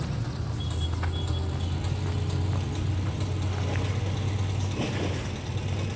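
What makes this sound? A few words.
vehicle engine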